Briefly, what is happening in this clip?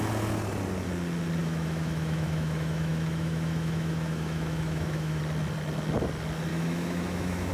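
Rotax 582UL two-stroke, twin-cylinder, liquid-cooled engine turning a propeller at a ground run-up during an ignition check.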